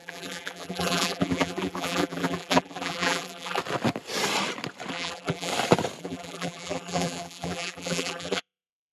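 Irregular crunching of snow and scraping and rustling against branches as a trapped beaver is hauled up out of a hole in the snow and ice. The sound cuts off suddenly about eight seconds in.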